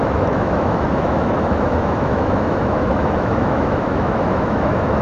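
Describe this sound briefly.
Fast mountain stream rushing steadily over boulders in white-water rapids.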